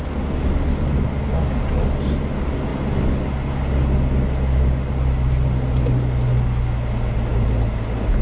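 Car engine and road noise heard inside the cabin while driving: a steady low drone that eases off about a second before the end.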